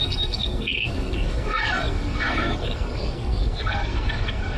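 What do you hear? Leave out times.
Frogs and birds calling.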